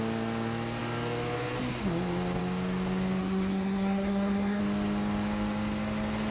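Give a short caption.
Mazda MX-5 race car's four-cylinder engine heard from inside the cockpit, pulling at high revs with its pitch climbing slowly, and dropping and rising again a few times as the driver changes gear.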